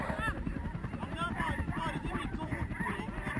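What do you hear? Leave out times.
Many harnessed sled dogs yelping, barking and howling at once in a dense, overlapping clamour: the excitement of teams waiting to be let go at a race start.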